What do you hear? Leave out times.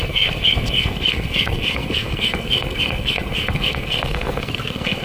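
Spinning reel being cranked to retrieve a lure.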